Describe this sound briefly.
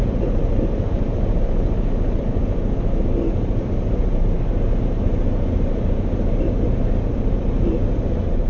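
Semi truck's diesel engine running as the rig creeps slowly, a steady low rumble.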